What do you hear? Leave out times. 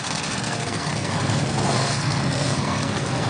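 Several vintage two-stroke snowmobile engines running together close by, their pitch wavering up and down as the sleds are revved and pull past.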